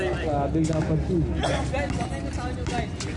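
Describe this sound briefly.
A basketball being dribbled on an outdoor concrete court.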